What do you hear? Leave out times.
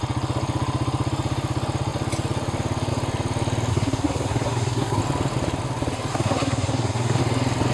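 Four-wheeler ATV engine running under way.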